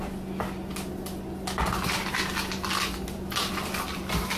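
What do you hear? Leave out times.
Wooden spoon stirring thick cake batter with chocolate chips in a plastic mixing bowl: irregular scraping and clicking.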